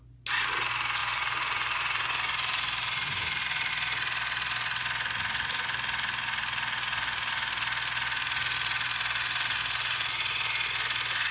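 Cordless Waterpik water flosser running steadily, its pulsing pump buzzing and the water jet spraying inside the mouth. It switches on about half a second in and shuts off abruptly at the very end.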